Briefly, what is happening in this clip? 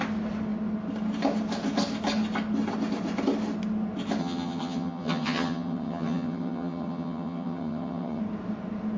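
Steady low hum with intermittent short scraping and rubbing noises from work on the sheet metal.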